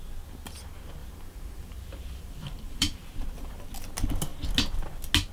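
Wooden lace bobbins clicking against each other as they are picked up, crossed and twisted to work a stitch on a lace pillow: a string of irregular light clicks, coming thicker after about four seconds.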